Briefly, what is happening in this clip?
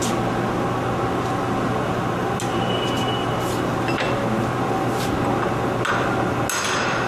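Sharp metallic blows of a brass punch on a universal joint's steel axle yoke held in a bench vise, shifting the yoke to open clearance for the retaining clips.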